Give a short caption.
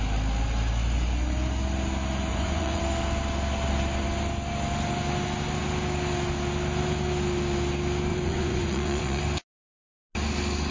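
Heavy Mack truck's diesel engine running steadily.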